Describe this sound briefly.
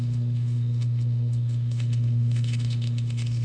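A Velcro hook-and-loop strap being threaded through its buckle and pulled around a tree trunk, with short scratchy rasps of the strap.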